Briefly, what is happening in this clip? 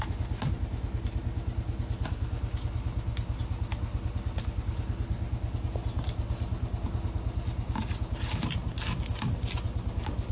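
A steady low rumble with a fast, even pulse, joined by a few sharp clicks and knocks.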